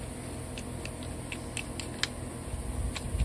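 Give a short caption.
Scattered light clicks and taps as a Stihl FS200 trimmer's removed carburetor is handled and worked with a toothbrush.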